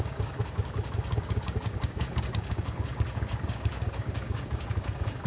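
Vintage tractor engine idling with an even, rapid beat.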